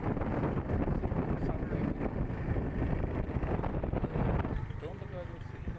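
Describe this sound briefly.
A moving road vehicle running loudly and steadily.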